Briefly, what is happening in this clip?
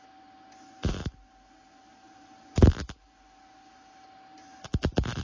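MIG welder laying short stitch welds along a crack in a thin transmission oil pan.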